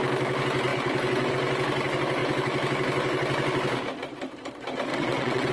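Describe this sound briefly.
Singer Promise portable electric sewing machine running steadily while stitching shirring into fabric.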